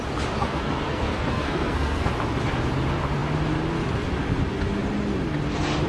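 Freight train of tank wagons rolling past, a steady rumble of wheels on the rails with faint humming tones that shift in pitch.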